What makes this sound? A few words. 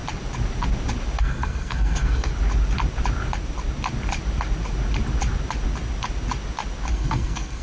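horse hooves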